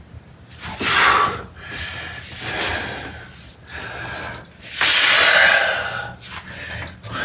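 A man breathing forcefully in and out while flexing through bodybuilding poses, about six heavy breaths, the loudest a long exhale about four and a half seconds in.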